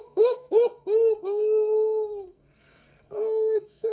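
A man's voice making excited wordless exclamations: about four quick rising-and-falling "oh"s, then a long held high "ooh", and after a short pause a second shorter one near the end.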